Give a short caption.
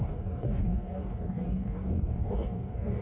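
Passenger train running on the rails with a steady low rumble and irregular wheel clicks. Over it, a traction-motor whine rises slowly and evenly in pitch as the train gathers speed.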